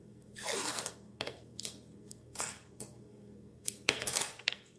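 Hands unrolling white floral tape and wrapping it around a gum paste flower's wired stem: a short scrape about half a second in, a few single clicks, then a cluster of sharp clicks and rattles about three and a half seconds in.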